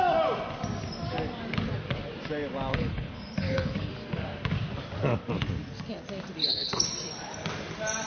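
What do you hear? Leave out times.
A basketball being dribbled and bounced on a hardwood gym floor during play, with occasional short high sneaker squeaks and indistinct spectator and player chatter echoing in the hall.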